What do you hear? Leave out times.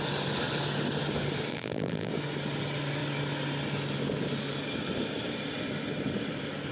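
Kubota DC-105X rice combine harvester running while cutting and threshing rice: a steady low diesel engine hum under the constant rushing noise of the machinery.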